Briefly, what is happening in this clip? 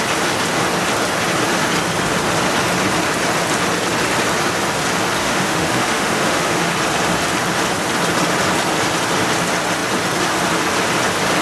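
Heavy rain pouring steadily, an even rushing hiss of downpour on trees and surfaces during a thunderstorm.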